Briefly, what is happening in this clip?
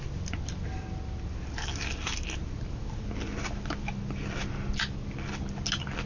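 Close-miked ASMR eating of apricot: wet bites and chewing, made up of many small sharp clicks.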